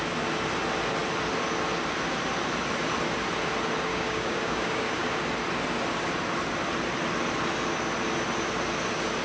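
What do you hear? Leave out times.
PP raffia split-film extrusion line running: a steady, even machine noise with a couple of steady hum tones under it.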